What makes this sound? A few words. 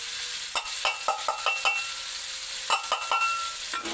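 frying food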